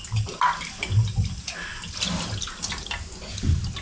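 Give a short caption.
Hands swishing and splashing water in a metal pot while washing something by hand, with irregular splashes and drips.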